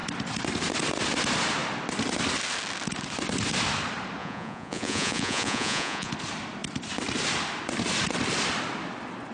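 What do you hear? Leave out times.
Aerial fireworks firing in a rapid, unbroken barrage.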